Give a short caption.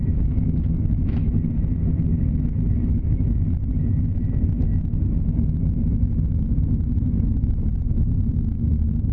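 Steady rumble and rush of a Shinkansen bullet train running at speed, heard inside the passenger cabin.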